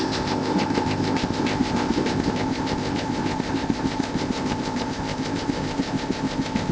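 Embroidery machine zigzag-stitching around the raw edges of an appliqué: a rapid, even needle beat with a steady whine over it.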